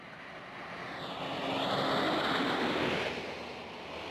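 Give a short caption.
Small yellow railway maintenance motor trolley approaching and passing on the track.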